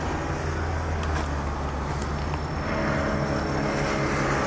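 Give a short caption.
Steady low engine hum.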